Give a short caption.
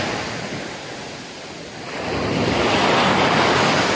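Small Mediterranean Sea waves breaking and washing up a sand-and-pebble beach.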